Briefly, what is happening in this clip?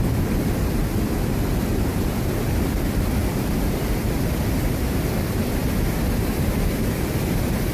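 A forest stream rushing, a steady low, even rush of water that does not change.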